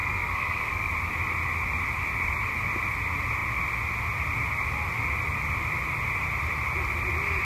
Soundscapes > Nature
Evening winter Sunday 01/14/2024
Evening sheep sound farm
rural, sunday, winter, sheep, farm, evening, frogs